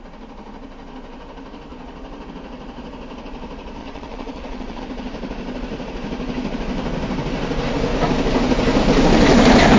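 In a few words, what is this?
steam train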